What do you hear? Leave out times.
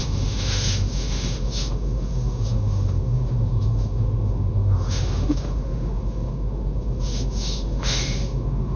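Steady low drone inside a moving car's cabin, from the engine and road.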